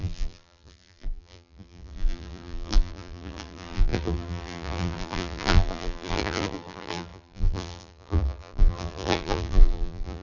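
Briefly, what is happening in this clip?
Plastic packaging crinkling and tearing as a boxed gadget is unpacked by hand, in irregular bursts of rustling with short pauses. A few sharp knocks.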